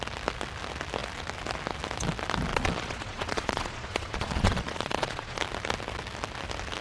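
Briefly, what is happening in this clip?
Heavy rain drumming steadily on an umbrella overhead, a dense patter of many fine drop ticks.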